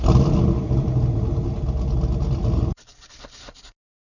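Car engine running with a loud, low rumble that cuts off abruptly about three seconds in, followed by a brief, much fainter scratchy noise.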